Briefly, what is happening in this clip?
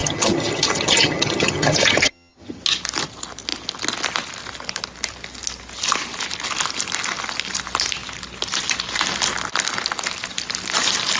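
Hands squeezing, stretching and kneading slime: a run of sticky crackles, pops and squelches. In the last part a clear slime full of blue plastic pieces gives a denser, finer crunchy crinkling.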